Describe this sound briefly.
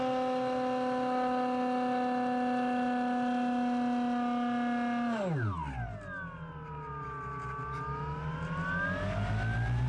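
EasyStar II RC plane's electric pusher motor and propeller whining at a steady high pitch.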